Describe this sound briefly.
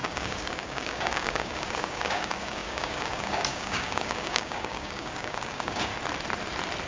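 A steady stream of rainwater pouring off a sheet-metal gutter outlet and splashing through a mesh screen into a plastic rainwater tank: a continuous splashing hiss scattered with small drip and splash ticks.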